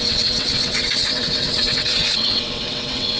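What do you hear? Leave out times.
Metal parts clinking, rattling and scraping as they are handled and set down on a cutting mat.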